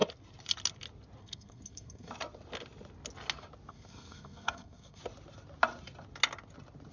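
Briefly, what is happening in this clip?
A ratcheting wrench clicking in quick, irregular runs as it works the coolant temperature sensor loose.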